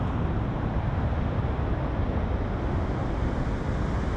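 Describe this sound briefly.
Fast mountain stream rushing over rocks in a steady white-water noise.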